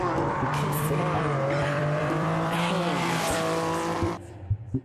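Air-cooled flat-six engine of a classic Porsche 911 race car running hard on the track, its note rising and falling as it drives through a corner and past. The sound cuts off abruptly about four and a half seconds in.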